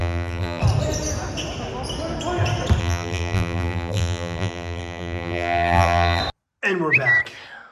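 A basketball dribbled on a hardwood gym floor, repeated thumps under players' and spectators' voices in a large hall. The gym sound cuts off abruptly about six and a half seconds in, and a voice follows.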